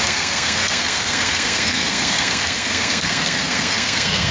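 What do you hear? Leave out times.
HO-scale model electric trains running on the layout's track.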